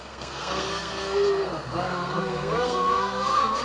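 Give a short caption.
Mystic C5000-R radio-controlled racing boat running at speed on open water, its motor's high pitch rising and falling in long sweeps with the throttle and as the boat passes.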